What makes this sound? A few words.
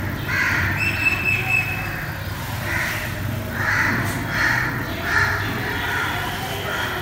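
crow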